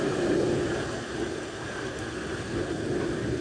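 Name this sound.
car tyres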